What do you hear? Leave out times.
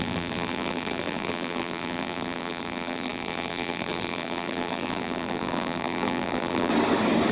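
Light clicks and taps of flexible dryer-vent cleaning rods.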